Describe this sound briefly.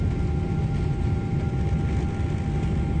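Boeing 777-200 cabin during takeoff: a steady, loud low rumble from the engines at takeoff power and the airframe, with a thin steady whine above it.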